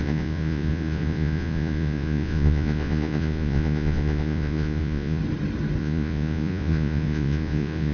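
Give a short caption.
Cabin noise of a Boeing 737-800 taxiing with its CFM56 engines at idle: a steady low hum under a thin high whine, with a few small bumps and knocks from the taxiway.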